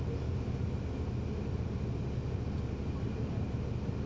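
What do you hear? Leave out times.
The Cummins ISL9 diesel of a 2011 NABI 416.15 transit bus, heard from inside the cabin, running steadily at an even pitch with no revving. A faint steady high tone sits above it.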